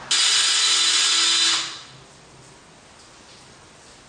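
Power drill spinning a left-hand drill bit into a broken cylinder head stud, running at a steady speed for about a second and a half, then winding down and stopping. The reverse-cutting bit is being used to back the snapped stud out of the block.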